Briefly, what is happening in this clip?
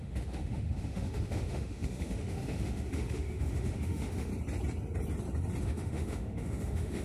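KRL electric commuter train passing close by.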